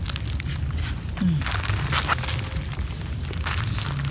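Soft crunching and crinkling of a baby monkey chewing and handling food, in short scattered bursts, most of them around the middle.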